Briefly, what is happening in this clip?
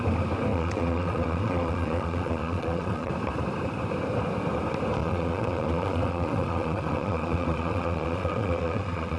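Model train running along the track, heard from a camera riding in a car: a steady rumble of wheels and motor with occasional sharp clicks as the wheels cross rail joints and turnouts. The sound is muffled by the camera's waterproof case.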